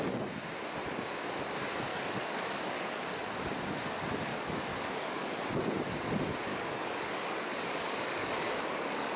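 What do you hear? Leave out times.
Ocean surf breaking and washing in white water, a steady rush of noise, with a few low buffets of wind on the microphone.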